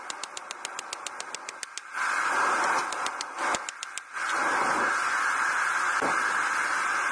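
Hand hammer striking hot steel on an anvil in quick runs of blows during forging: one run in the first two seconds and a short one around the middle. Between and after the runs there is a steady rushing roar, as from the forge burner.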